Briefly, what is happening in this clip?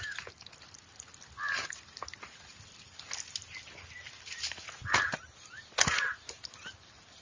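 Scattered wet squelches, clicks and taps of bare hands scooping masala-coated chicken and packing it into a banana-leaf-lined hollowed watermelon, with a handful of short bird-like calls and a steady high hiss behind.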